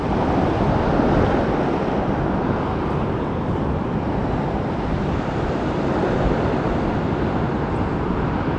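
Small sea waves washing on the shore: a steady rushing surf noise, swelling slightly a second or so in.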